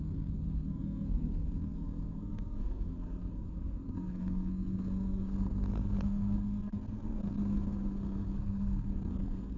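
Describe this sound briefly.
Mazda MX-5's four-cylinder engine heard from inside the cabin at track speed.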